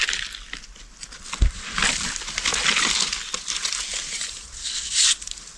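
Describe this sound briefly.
Dry leaf litter crackling and soil scraped as a red mushroom is dug out of the ground with a small knife, a run of small clicks and rustles.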